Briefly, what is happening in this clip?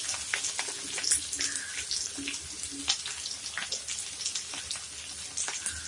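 Freshly added sliced onions frying in hot oil in a nonstick pan: a steady sizzle with many sharp crackles.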